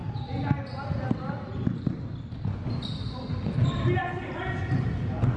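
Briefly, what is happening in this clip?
Basketball bouncing on a hardwood gym floor during play, irregular thuds ringing in a large hall, with voices.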